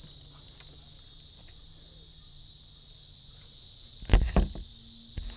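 Steady high-pitched insect chorus, with two or three loud knocks a little over four seconds in and a softer one about a second later.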